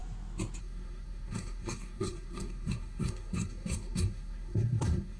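Tailor's fabric shears snipping through blouse cloth, a steady run of snips about three a second, with a louder clack near the end.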